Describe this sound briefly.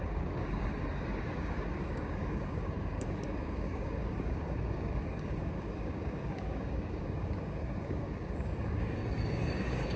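City street traffic: a steady low rumble of idling and passing cars.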